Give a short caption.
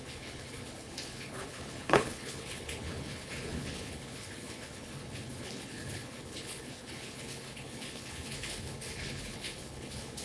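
Heavy rain falling steadily, a soft even hiss.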